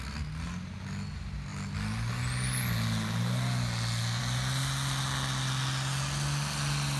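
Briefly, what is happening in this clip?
Vintage Fordson Major tractor's diesel engine running flat out under heavy load while dragging a tractor-pulling sled.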